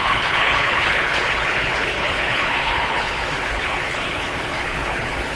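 Audience applauding, an even clapping that swells at the start, with a thin steady high tone lasting about a second near the start and a fainter one midway through.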